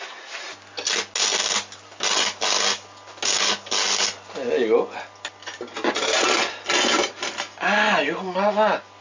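Welder making a series of short tack welds on a steel skull, about seven crackling bursts of roughly half a second each, with a faint steady electrical hum from the welder underneath.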